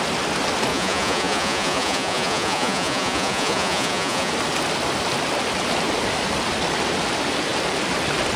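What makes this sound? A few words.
creek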